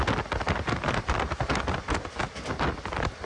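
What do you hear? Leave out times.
Passenger express train running at speed: dense, irregular clatter and rattle of the coaches' wheels on the track, over a continuous rushing noise.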